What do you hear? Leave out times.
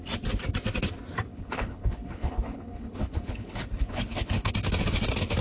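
Vegetable peeler scraping rapidly along the skin of a butternut squash, a steady run of short dry strokes with a few knocks.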